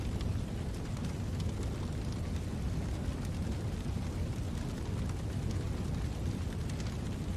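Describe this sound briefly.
Wood fire burning in a perforated metal fire pit: a steady low rumble of flames with frequent sharp crackles and pops from the burning logs.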